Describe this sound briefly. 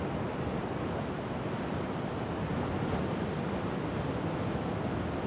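Rough winter surf of the Sea of Japan breaking over a rocky shore.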